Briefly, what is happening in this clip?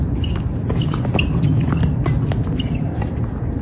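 Tennis rally on a hard court: racket strikes on the ball and ball bounces as sharp clicks.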